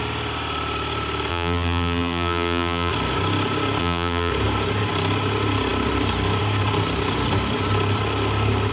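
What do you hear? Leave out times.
Greenworks 24V brushless 1/2-inch cordless drill driver, in high gear (speed 2), boring a 1 1/8-inch spade bit down through a wooden board.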